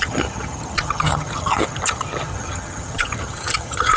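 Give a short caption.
A person chewing and biting into roast duck, with irregular small crunches and clicks.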